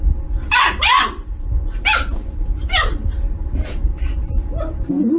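A dog barking in short, sharp, high yips, about five of them over four seconds with uneven gaps. Near the end the barking stops and a person's humming begins.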